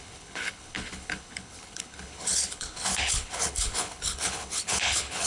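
Knife blade scraping a hard block of papelón (unrefined cane sugar), shaving it into crumbs with a series of short, irregular rasping strokes that grow louder about two seconds in.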